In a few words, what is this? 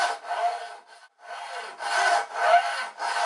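hand saw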